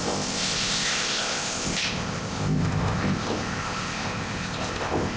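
Low steady hum over a background hiss, with one light click a little over one and a half seconds in.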